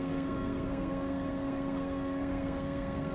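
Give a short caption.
Yamaha MT-09's inline three-cylinder engine with a full exhaust, held at high revs under full throttle.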